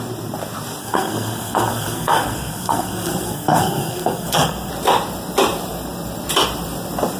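Footsteps on hard steps and flooring: sharp clicks about two a second, a little uneven, beginning about half a second in.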